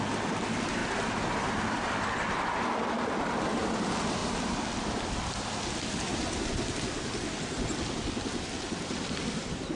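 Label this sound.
engine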